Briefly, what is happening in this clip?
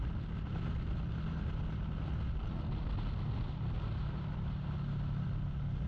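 Honda VFR800F's V4 engine heard from onboard while riding, with wind noise.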